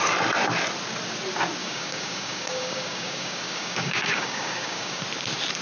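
Pen writing on paper, faint: a short run of scratching in the first second, then scattered light clicks and taps of the pen tip on the page, with a small cluster about four seconds in.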